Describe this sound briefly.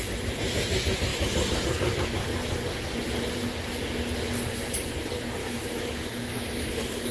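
Loaded coal train cars rolling past: a steady rumble of steel wheels on rail, with irregular clacking as the wheels cross rail joints.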